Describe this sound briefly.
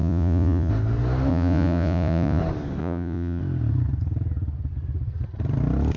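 Small pit bike engine being ridden, its note rising and falling as the throttle is worked. At times wind rushes over the microphone.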